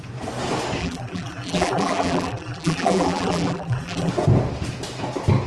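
Drywall banjo taper in use: irregular rasping scrapes and swishes as mud-coated paper tape is drawn out of it and pressed into the wall-ceiling angle, with small clicks in between.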